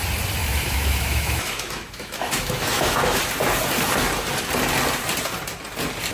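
A steady low engine-like hum, typical of a car interior, cuts off about one and a half seconds in. Rustling and light clicks follow as purchased household items are handled and unpacked.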